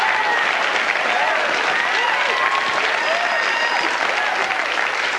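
Studio audience applauding and cheering, with whoops and shouts over the clapping, at a steady level.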